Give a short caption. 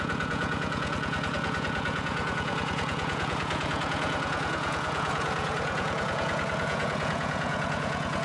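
Single-cylinder diesel engine of a Kubota RT140 two-wheel walking tractor running steadily under load while it pulls a plough through wet mud: a fast, even chugging.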